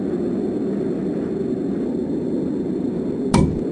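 A steady low rumbling drone, with a single loud, sharp bang about three and a half seconds in.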